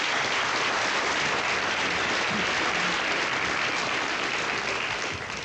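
Studio audience applauding; the clapping dies away near the end.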